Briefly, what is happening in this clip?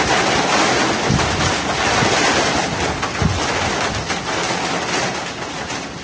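Storm wind gusting hard: a steady rushing noise.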